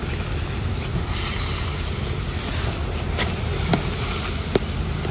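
A long-tailed macaque chewing and biting into a soft ripe mango close to the microphone, giving a few sharp wet clicks over a steady low rumble of wind on the microphone.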